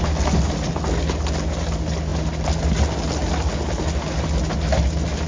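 Fishing boat's engine running with a steady low drone, under a constant hiss of rushing and splashing water and scattered sharp clicks and knocks.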